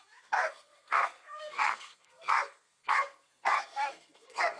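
A large dog barking over and over at a rooster it is squaring off with: about nine sharp barks, roughly one every two-thirds of a second.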